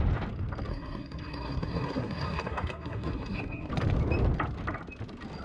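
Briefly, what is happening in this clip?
Sail handling at a sailboat's mast: ropes and sailcloth rustling and deck hardware knocking as sails are hoisted.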